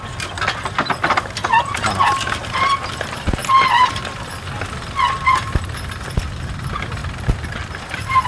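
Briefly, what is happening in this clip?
A team of Percheron draft horses pulling a vintage John Deere horse-drawn check-row corn planter: hooves clopping, the planter's wheels and wire mechanism clicking and rattling.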